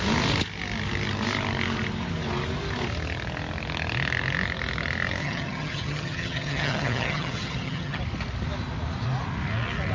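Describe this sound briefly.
4x4 SUV and pickup engines revving hard while climbing a sand dune.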